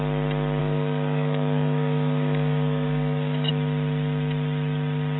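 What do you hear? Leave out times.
Steady, faint electrical hum with a stack of even overtones and light hiss, at near-silent level.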